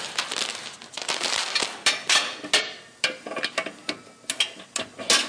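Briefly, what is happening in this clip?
Sharp, irregular metallic clicks and knocks of a ratchet and socket being worked onto a riding mower's blade bolt against the steel blade.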